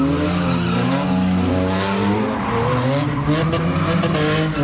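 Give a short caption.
Car drifting: its engine is revved up and down over and over while the rear tyres skid and squeal through the slides.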